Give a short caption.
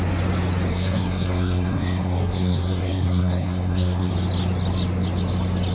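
Outdoor city ambience: a steady low machine hum, with many small high chirps like a flock of small birds chattering.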